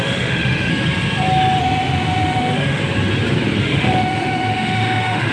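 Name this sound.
crossing alarm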